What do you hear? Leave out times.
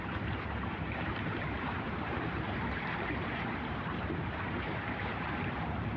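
Steady wind buffeting the microphone, a low rumble over a soft outdoor hiss.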